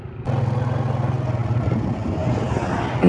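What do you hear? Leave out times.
Small motor scooter engines running steadily as scooters ride past and away.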